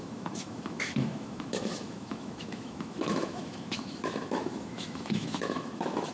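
Tennis balls being hit with rackets and bouncing on the court: about nine sharp pops at irregular spacing, roughly one every half second to a second.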